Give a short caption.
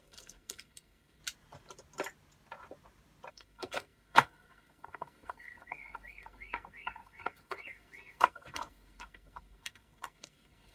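Hand screwdriver driving screws into a droid's body section: scattered clicks and knocks of the driver, screws and parts being handled.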